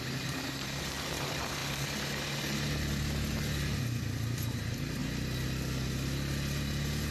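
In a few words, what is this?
ATV engine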